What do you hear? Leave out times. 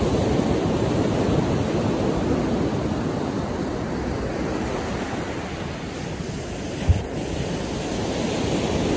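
Surf of small waves breaking and washing up a sandy beach: a steady rush that slowly swells and eases.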